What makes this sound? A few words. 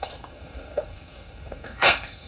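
knife on tin can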